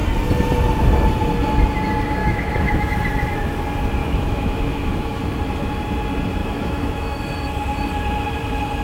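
NS VIRM double-deck electric train braking hard as it rolls past: a low rumble of wheels on rail with a steady whining tone that sinks slowly in pitch as the train slows.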